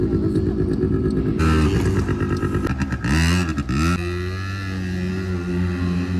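Quad bike (ATV) engine running and being revved: a sharp rev about one and a half seconds in, the pitch dipping and climbing again near the middle, then a steady engine note.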